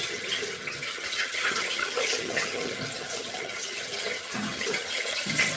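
Bathroom tap running steadily into a sink while cream-covered hands are washed under it.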